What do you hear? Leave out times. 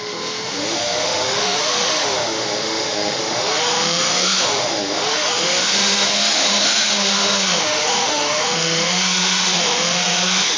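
A chainsaw hums steadily at low speed.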